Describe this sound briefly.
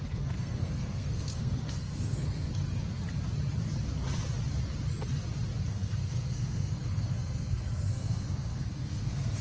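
Steady low rumble, like a running engine or traffic.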